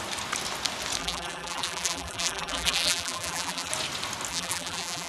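Light rain falling on wet pavement: an even hiss with many small drop ticks.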